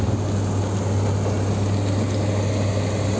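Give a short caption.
Terex Finlay J-1160 tracked jaw crusher running steadily under load: a constant low diesel hum with the rumble and rattle of concrete and rubble being crushed and carried off on the conveyor.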